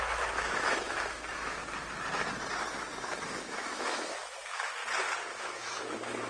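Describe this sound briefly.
Skis sliding and scraping over soft snow on a downhill run, a hissing scrape that swells and fades with each turn.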